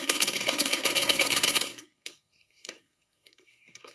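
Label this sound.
sewing machine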